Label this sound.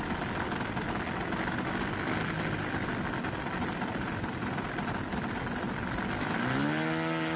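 model airplane engine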